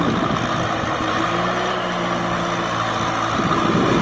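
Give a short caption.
Kubota M6040SU tractor's diesel engine running steadily under load while it pulls a rotary tiller through wet paddy mud, with a rushing noise of churned mud and water.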